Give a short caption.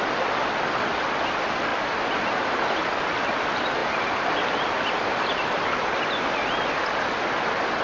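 Mountain creek flowing, a steady rush of water with faint small splashes.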